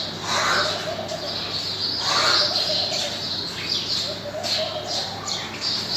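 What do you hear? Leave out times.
Graphite pencil shading on paper.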